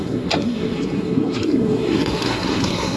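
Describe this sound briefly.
Electric trolling motor humming steadily at the boat's bow.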